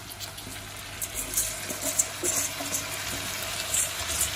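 Washed wet rice being tipped by hand from a steel bowl into a hot pan of frying chicken and carrots, over a steady sizzle with several short crackles.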